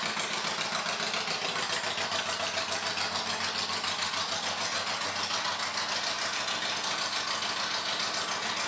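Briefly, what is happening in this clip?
A few faint clicks.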